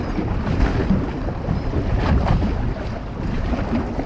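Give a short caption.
Wind buffeting the microphone over choppy water washing against a boat's hull.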